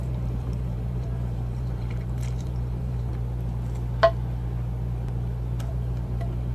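A person chewing a mouthful of pasta, with faint wet mouth clicks, over a steady low hum. A single sharp click sounds a little past halfway.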